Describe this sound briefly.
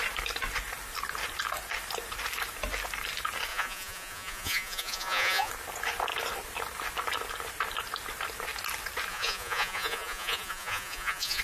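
Close-miked eating sounds: a dense, continuous run of small wet clicks and smacks from chewing chicken curry and rice, mixed with the squelch of fingers working the curry-soaked chicken on the plate.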